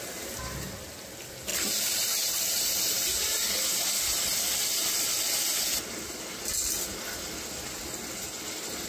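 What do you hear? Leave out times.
Hot oil and onion-tomato masala sizzling in an aluminium pressure cooker.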